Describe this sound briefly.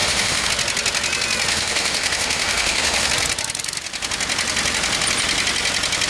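John Deere 720's two-cylinder engine running with a rapid, even popping exhaust beat.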